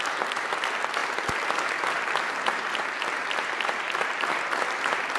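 Audience applauding: many people clapping steadily after a prize is announced.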